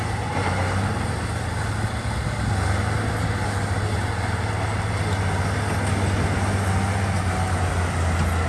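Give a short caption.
Bulldozer's diesel engine running steadily at work, a continuous low drone.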